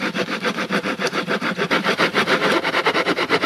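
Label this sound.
hand saw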